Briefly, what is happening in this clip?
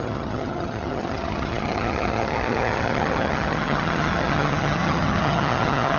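Road vehicle engine running and passing by on a street.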